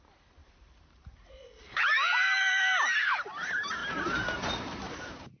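A spider monkey gives one loud, drawn-out call about one and a half seconds in, its pitch rising and then falling, followed by quieter, rougher sounds.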